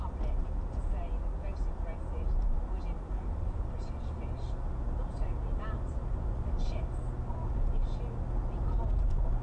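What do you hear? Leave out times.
Car road and engine noise heard inside the cabin through a dashcam's microphone while driving at steady speed: a continuous low rumble.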